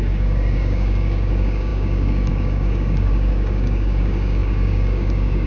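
Sailboat's inboard engine running steadily under way: a constant low drone with a faint steady hum.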